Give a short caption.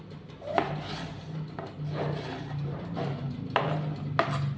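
Kitchen knife chopping tomato on a plastic cutting board: irregular sharp taps of the blade on the board.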